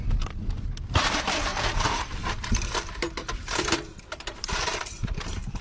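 Metal clinking, scraping and rattling of a linked cartridge belt being handled and loaded into an M2 Browning .50-calibre machine gun, in irregular bursts with a denser rattle about a second in and again near the end.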